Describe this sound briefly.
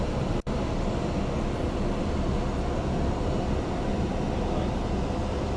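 Steady rumbling background noise of the kind picked up on a handheld microphone outdoors, with no distinct engine note.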